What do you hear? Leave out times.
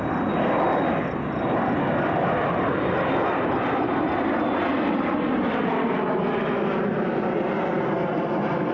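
Boeing 747's four jet engines at approach power as the airliner passes low and flares just before touchdown.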